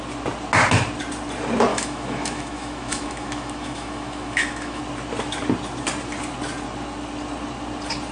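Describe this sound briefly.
An egg cracked against the rim of a stainless steel mixing bowl.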